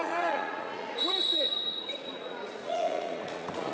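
Shouting voices echoing in a large gym during a wrestling match, with scattered thuds. A brief high steady tone sounds about a second in.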